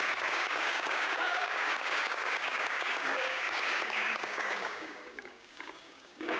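Spectators applauding in a large hall, the clapping fading out about four and a half to five and a half seconds in.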